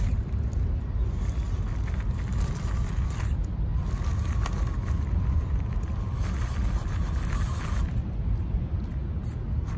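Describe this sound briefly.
WPL C34 RC crawler's small electric motor and gears whining faintly and unevenly as it crawls over loose rocks.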